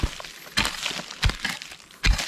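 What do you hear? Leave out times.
Axe chopping into soil and roots around a spring bamboo shoot to dig it out.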